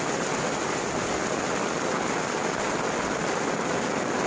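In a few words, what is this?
rain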